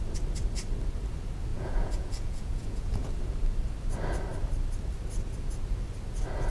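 Alcohol marker tip flicking across stamped cardstock in short strokes to colour fur. Faint, quick scratchy strokes come in runs of several at a time with short pauses between.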